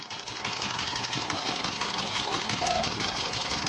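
Two-wheel power tiller's engine running with a fast, even chugging. It grows louder just after the start and then holds steady.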